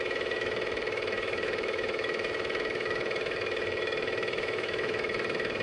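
Super 8 film projector running: a steady, rapid mechanical chatter from the film transport over a constant motor hum.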